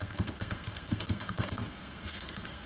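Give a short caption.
Typing on a 17-inch PowerBook G4's built-in laptop keyboard: faint, quick key clicks in short bursts with brief pauses between.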